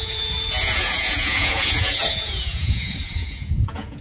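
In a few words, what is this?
drill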